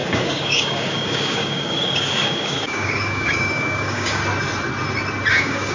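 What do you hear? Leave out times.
Electric-motor-driven trough mixer running as it churns dark sand mix. A steady mechanical hum and rumble.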